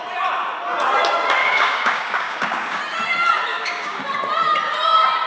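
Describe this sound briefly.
Floorball play in a sports hall: players calling and shouting to each other, with sharp clacks of sticks hitting the plastic ball, echoing in the hall.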